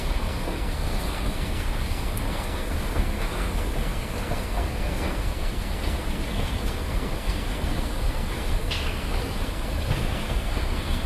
U-Bahn, Breslauer Platz, Köln - subway station ambience
station ambience at platform, 3rd level below ground.
(Sony PCM D50, OKM2)